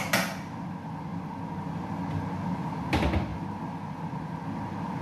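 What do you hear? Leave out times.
Dishes and kitchenware clattering now and then as a serving dish is fetched, over a steady kitchen hum.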